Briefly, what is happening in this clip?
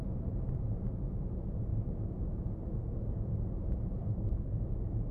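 Car driving at motorway speed, heard from inside the cabin through a dashcam's microphone: a steady low rumble of road and engine noise that grows a little louder as the car speeds up.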